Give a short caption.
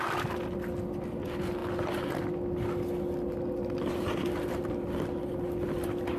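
A steady mechanical hum, with dogs' paws on gravel and a few knocks and scrapes against corrugated plastic drainage pipe.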